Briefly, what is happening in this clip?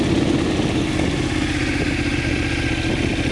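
Motorcycle engine running at a steady cruising speed while riding over rough, cracked asphalt.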